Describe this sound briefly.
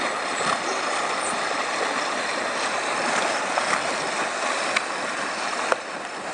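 Water sloshing and splashing steadily around several horses' legs as they wade through a river, with occasional sharper splashes.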